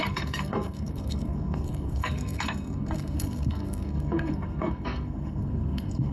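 Wooden chopsticks clicking and scraping against bowls as noodles are stirred and picked up: a quick run of sharp clinks about half a second in, then single clinks every second or so.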